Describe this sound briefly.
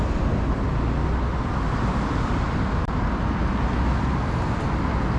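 Steady road traffic noise: a constant stream of cars and heavier vehicles passing on a busy city road, with a deeper engine hum swelling now and then as a larger vehicle goes by.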